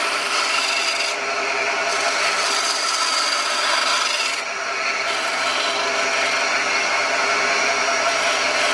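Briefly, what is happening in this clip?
Spinning wood being cut with a high-speed steel turning tool on a DeWalt radial arm saw's lathe attachment: a steady scraping over the saw motor's steady hum.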